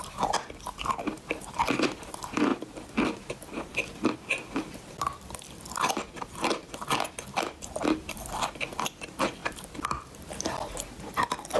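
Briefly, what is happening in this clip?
Close-miked biting and chewing of water-soaked chalk: a quick, continuous run of soft wet crunches and squishes.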